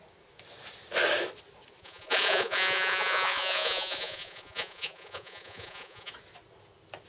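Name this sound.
drill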